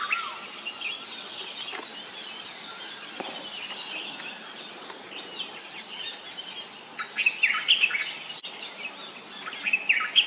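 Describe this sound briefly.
White-browed bulbul singing in about four short bursts of rapid, jumbled chattering notes, over a steady high hiss.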